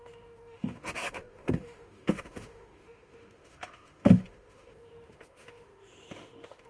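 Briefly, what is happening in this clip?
Scattered knocks, scrapes and rustles from a painter moving around and handling painting gear.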